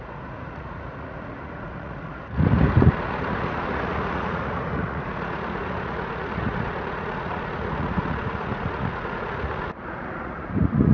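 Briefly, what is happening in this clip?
Road traffic with several vehicles' engines running at idle and creeping slowly forward in a queue.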